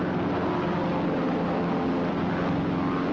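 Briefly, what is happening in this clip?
Propeller drone of North American SNJ trainers, their nine-cylinder radial engines running steadily at cruise power with an even, unbroken hum.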